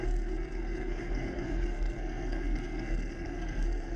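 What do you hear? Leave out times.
Steady wind buffeting and rolling road noise from a bicycle riding along asphalt, heard from a camera mounted low beside the front wheel.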